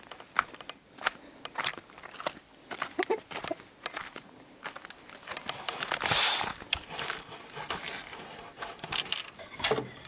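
Footsteps and crackling rustles with scattered clicks, a longer rustle about six seconds in, and a loud knock near the end.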